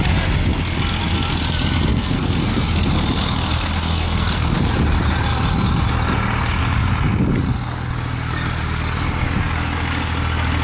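An engine running steadily with a low droning hum, easing slightly in level about seven and a half seconds in.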